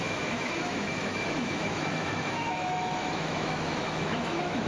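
JR East 200 series Shinkansen train rolling slowly alongside the platform: a steady, even rumble of wheels and running gear with no breaks.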